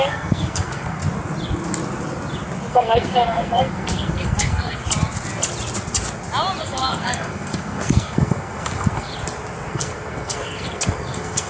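Horse cantering on grass on a lunge circle: soft hoofbeats and scattered short sharp clicks, with one louder dull thud about seven and a half seconds in.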